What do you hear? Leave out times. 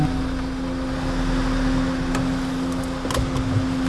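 Inside a car: keys jangling and a few clicks over a steady low hum.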